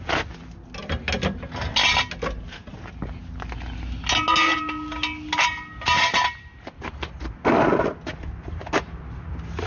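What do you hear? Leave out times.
Metal tools and parts clinking: a series of sharp metallic knocks, several of them ringing briefly.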